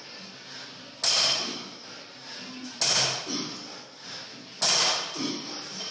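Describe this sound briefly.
A loaded 225 lb barbell with plates set down hard on a rubber floor after each deadlift rep.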